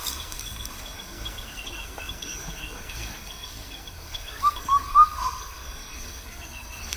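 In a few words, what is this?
bird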